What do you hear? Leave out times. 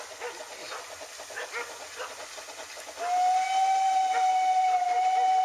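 Narrow-gauge Las49 steam locomotive working toward the listener from a distance.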